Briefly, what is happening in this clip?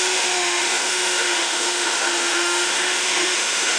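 Electric blender motor running steadily at full speed, blending fruit into a yellow puree, with one held whine over a loud even rush.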